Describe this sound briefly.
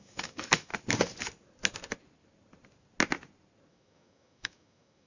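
Handling of a plastic clamshell VHS case.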